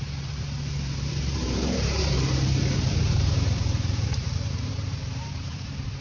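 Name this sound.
vehicle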